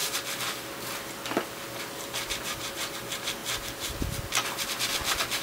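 Fingers scrubbing shampoo lather into hair at the scalp: faint, quick, repeated rubbing strokes.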